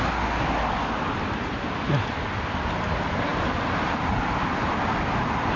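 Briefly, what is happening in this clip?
Road traffic passing: car tyre and engine noise swelling and fading as vehicles go by, over a steady low rumble.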